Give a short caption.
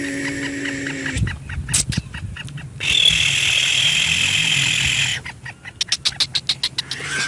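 Black francolin calling repeatedly: loud, harsh calls made of rapid rattling clicks, several bouts in a row, over a low steady hum.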